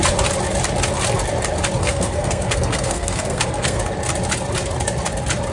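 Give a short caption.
A painting turntable spinning a canvas board: a steady rumbling whirr with rapid ticking.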